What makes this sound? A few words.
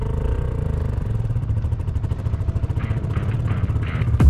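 motorcycle engine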